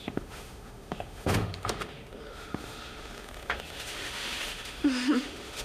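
Wooden panelled door being handled: light clicks, then one solid thunk about a second in, like the door shutting against its frame, followed by a few softer knocks. A short low sound comes near the end.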